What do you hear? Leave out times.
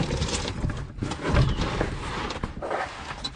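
A cardboard sheet being handled and shifted over the ground.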